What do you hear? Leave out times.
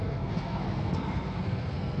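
Tyne and Wear Metro train running close past the platform: a steady low rumble of wheels and motors with scattered sharp clicks of wheels over the rails.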